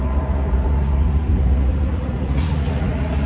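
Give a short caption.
Steady low rumble.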